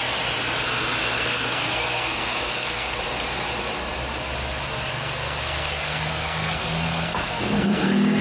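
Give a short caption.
Professional upright vacuum cleaner running steadily on carpet.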